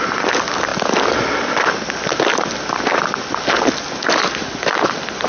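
Footsteps on a gravel driveway at an even walking pace, about three steps every two seconds.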